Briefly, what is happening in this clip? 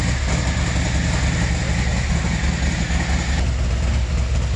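Harley-Davidson Milwaukee-Eight 107 V-twin running steadily, fitted with a Red Shift 468 cam and a Khrome Werks 2-into-2 header with slip-on mufflers.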